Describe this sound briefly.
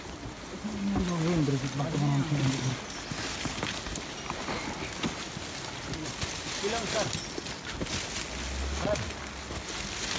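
Several people pushing through dense brush on a steep slope: crackling of branches and leaves and scattered footsteps, with low voices talking in two short stretches.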